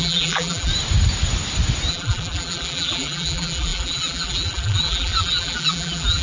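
Swamp ambience: a steady high insect drone with many short, scattered bird chirps over a low rumble, and one quick falling whistle about half a second in.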